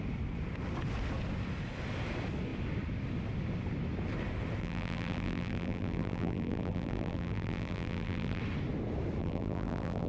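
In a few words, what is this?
wind noise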